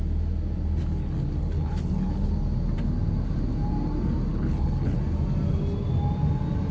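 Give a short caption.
Tram standing at a stop with a steady low hum from its equipment, while the door warning sounds.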